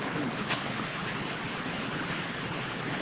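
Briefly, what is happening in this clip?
Steady outdoor background hiss with a thin, unbroken high-pitched tone and a few faint clicks.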